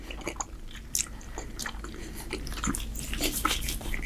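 Close-up chewing of a mouthful of tagliatelle in meat sauce, with many small irregular wet clicks and smacks of the mouth.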